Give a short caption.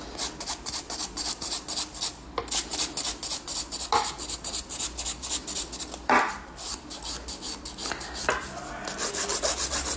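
Hand nail file rasping back and forth across a fingernail coated in acrylic gel, in quick repeated strokes that come in runs with short pauses, as the nail's free edge and sides are filed to shape.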